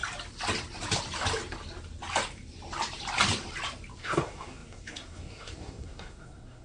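Bathwater splashing and sloshing in a bathtub as a husky puppy is bathed. The splashes come irregularly, loudest about three and a half seconds in, then turn quieter with one last splash near the end.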